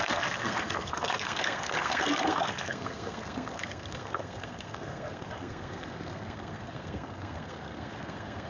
Gökbel/Ortaca/Muğla, Turkey - Gentle waves in the rocks
Sheltered from the prevailing waves, water calmly ebbs and flows between the rocks.
(Recorded w/ AT BP4025 on SD633)